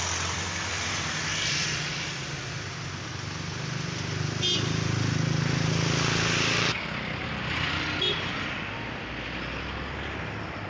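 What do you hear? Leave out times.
Road traffic outdoors: a steady rumble of passing cars and motorcycles.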